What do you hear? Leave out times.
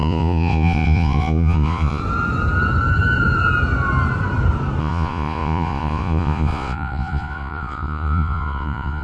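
EMS ambulance siren wailing as it passes.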